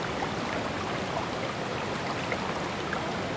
種瓜坑溪, 埔里鎮成功里, Taiwan - In the river stream
Brook, In the river, stream
Zoom H2n MS+XY